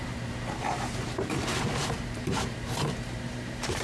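Handling noise of a coiled corrugated plastic hose being lifted and moved about in a cardboard box: irregular rustles, scrapes and a few light knocks.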